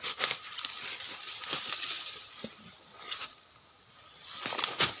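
Footsteps crunching and rustling through leaf litter and undergrowth while climbing a steep, slippery slope, with several sharp cracks scattered through it.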